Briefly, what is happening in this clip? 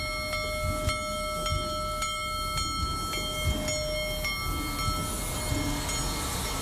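Union Pacific Big Boy 4014, a 4-8-8-4 articulated steam locomotive, heard at close range.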